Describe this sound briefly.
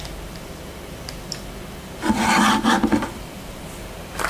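An old Soviet 3ГДШ-1 loudspeaker being handled on top of a chipboard cabinet.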